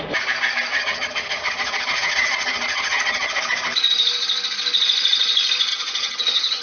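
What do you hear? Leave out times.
Flat hand file rasping in repeated strokes along the edge of a forged stainless-steel kunai blade. The tone of the rasping changes abruptly a few times.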